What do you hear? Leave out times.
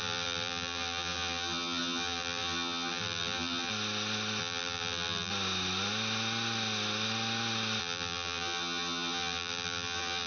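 Two-stroke chainsaw in a homemade chainsaw mill, running steadily at high revs while ripping lengthwise through a log.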